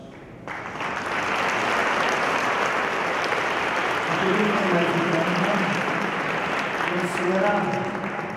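Audience applauding: the clapping starts suddenly about half a second in, holds steady, and fades away over the last two seconds.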